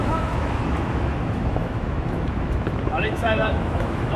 neoscenes: stairs at Australia Square
Sydney NSW, Australia, 12 November 2009